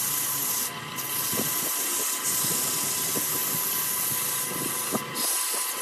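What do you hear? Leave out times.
Wood lathe running with a steady high whine while sandpaper is pressed against the spinning wooden vase, giving a continuous hiss of sanding.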